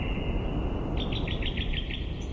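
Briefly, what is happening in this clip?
Birds chirping over a steady outdoor background hiss.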